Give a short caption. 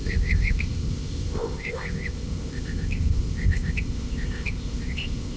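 Small birds chirping in short notes.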